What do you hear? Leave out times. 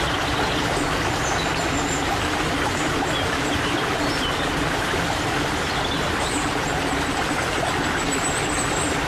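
Small mountain stream running steadily over stones with a constant rushing trickle.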